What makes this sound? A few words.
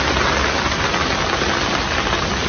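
rain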